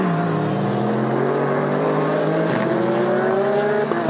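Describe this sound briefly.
Race car engines passing at speed, their pitch rising and falling with throttle and gear changes, with more than one car heard at once at times.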